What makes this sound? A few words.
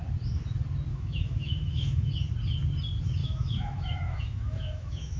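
animal chirps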